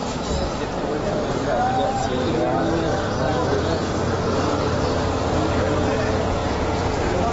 Rue Bab Doukkala, Marrakesch, Marokko - walk along street market
walk along the street market in Rue Bab Doukkala.
(Sony D50, DPA4060)
Marrakesh, Morocco, 25 February